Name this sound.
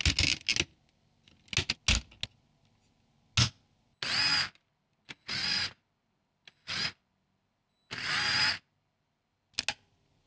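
toy motor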